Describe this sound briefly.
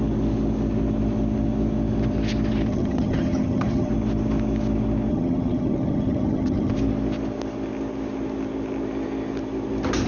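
Steady mechanical hum of several constant low tones over a pan of shrimp simmering in a bubbling red pepper sauce, with a few scattered soft pops and crackles.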